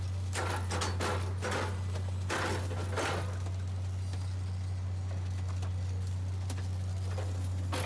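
Engine of an NTC track-laying machine running with a steady low drone, with sharp metallic clanks and clinks: a cluster between about a half and three and a half seconds in, and another near the end.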